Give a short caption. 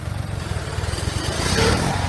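MTD riding lawn tractor's engine revving up and down again and again under load as the tractor is driven against a tree stump.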